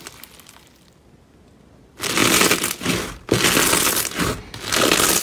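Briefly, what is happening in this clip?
Hands squeezing, stretching and pressing slime, including crunchy slime packed with small beads, making sticky crackling and popping in a series of short clips.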